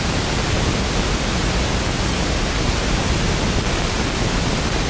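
Steady hiss of an old film soundtrack, with no other sound above it.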